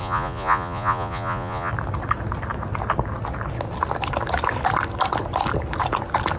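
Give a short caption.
Elderly golden retriever lapping and chewing soft food from a bowl.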